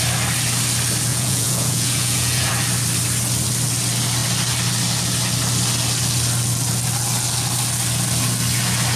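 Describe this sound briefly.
Superior Pump 91014 1/4 HP thermoplastic utility pump sitting in the tub, running with a steady electric hum as its bathing hose nozzle sprays soapy water over a dog's coat and into the shallow bath water.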